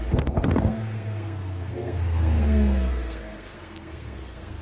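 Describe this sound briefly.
Ford pickup truck engine, heard close at the tailpipe, revved in repeated sharp blips of the throttle, each climbing and falling back to idle.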